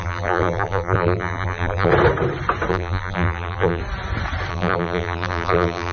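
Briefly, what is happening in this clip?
Heavy diesel construction machinery at work.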